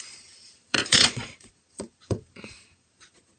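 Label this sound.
colored pencil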